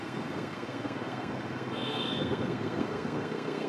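Motorbike running steadily along a city street, heard from the pillion seat, with wind and road noise and the hum of surrounding traffic. A short high-pitched beep sounds about two seconds in, where the noise grows a little louder.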